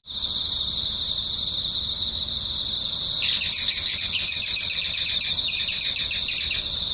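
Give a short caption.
Steady high-pitched drone of insects.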